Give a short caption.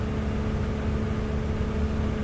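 Steady electrical hum with two steady tones over a background hiss.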